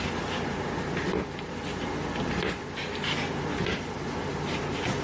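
Chef's knife slicing through a cooked chicken breast and knocking on a plastic cutting board, four sharp knocks a little over a second apart.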